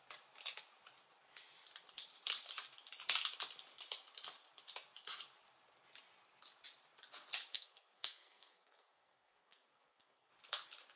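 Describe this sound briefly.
Adhesive tape and the small plastic connector of a laptop LCD display cable being handled and worked loose by hand: a light, irregular scatter of small clicks and crackles.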